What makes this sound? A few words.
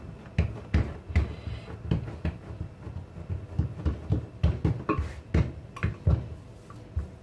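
hands patting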